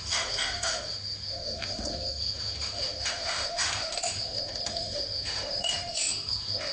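Insect trilling steadily at a high pitch, typical of a cricket, with a few sharp clicks about three and a half and five and a half seconds in.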